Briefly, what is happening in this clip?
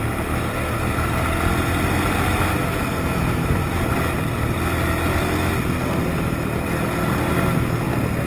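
Quad bike engine running steadily as the bike rides along.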